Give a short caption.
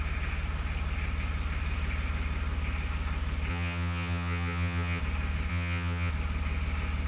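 Toyota LandCruiser HJ45 engine idling steadily after a start-up.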